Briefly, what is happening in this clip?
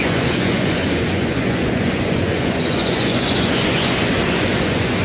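Outdoor nature ambience: a steady rushing background noise with a thin, high, steady buzz. A rapid high trill.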